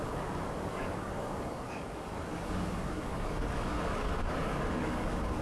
N Quay, Padstow, UK - Padstow Harbour
A bit breezy but a quiet Sunday afternoon off season.
England, United Kingdom, 7 March 2022, 15:00